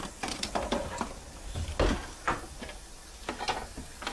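Kitchen clatter: about half a dozen scattered light knocks and clinks of dishes and a cupboard being handled, the loudest about two seconds in.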